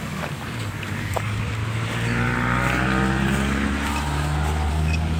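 A motor vehicle's engine running steadily, its pitch falling slightly in the middle.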